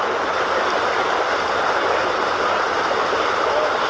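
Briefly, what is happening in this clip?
Water rushing steadily down an open water slide flume, a constant even splashing flow.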